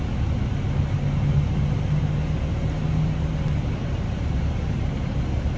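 Steady low outdoor rumble, with a faint low hum that comes in about half a second in and fades out around three and a half seconds in.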